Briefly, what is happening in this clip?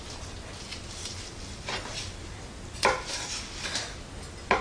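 Knife slicing through a cooked turkey breast roast on a wooden cutting board, held in place with a fork, in soft repeated sawing strokes.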